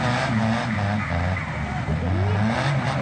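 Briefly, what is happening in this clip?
Engines of off-road rally cars revving hard in a muddy bog, with the pitch repeatedly rising and falling as the drivers push through the mud.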